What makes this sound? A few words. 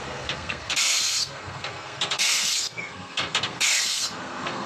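pneumatic jack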